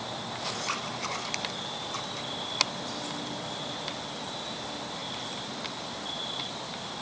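Woodland ambience: a steady high-pitched insect drone over a soft hiss, with a few faint sharp ticks, the clearest about two and a half seconds in.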